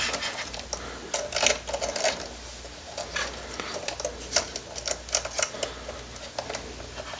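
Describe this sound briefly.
Light clicks and scratches of small plastic and metal RC crawler parts being handled as a coil-over shock absorber is fitted to the suspension.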